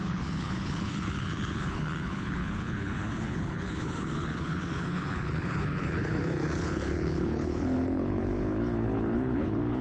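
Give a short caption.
A motocross bike's engine heard from the rider's helmet camera at race pace, revving up and falling back again and again as the rider accelerates and eases off.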